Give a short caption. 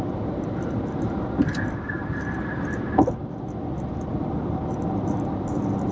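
Steady road and tyre noise of a car at highway speed, heard from inside the cabin.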